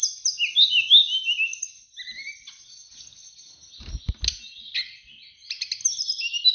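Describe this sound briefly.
Brown-chested jungle flycatchers singing: many quick, varied high whistled phrases, with a few sharp taps in between.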